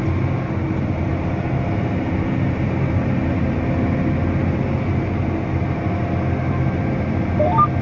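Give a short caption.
John Deere tractor engine running steadily, heard from inside the closed cab as an even low drone.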